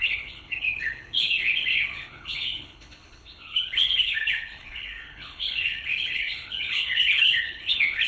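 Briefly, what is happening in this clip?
Red-whiskered bulbul singing.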